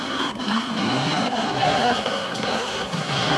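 Small trials motorcycle engine revving up and down, its pitch rising and falling several times as the rider works the throttle through the course.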